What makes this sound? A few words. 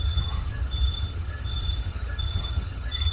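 patient monitor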